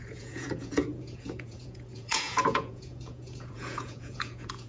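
Aluminium Red Bull can snapped open by its pull tab a little over two seconds in: one sharp pop followed by a brief fizzing hiss of escaping gas. Small taps and rubs of the can being handled come before and after.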